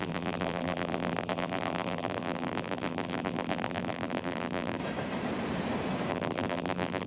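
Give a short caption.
Mixed freight train cars (covered hoppers, boxcars, tank cars) rolling past: a steady rumble of steel wheels on rail with clickety-clack over the rail joints.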